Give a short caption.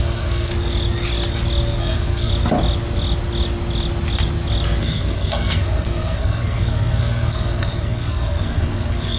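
Crickets and other insects chirping in repeated high pulses over a steady high buzz and a low rumble.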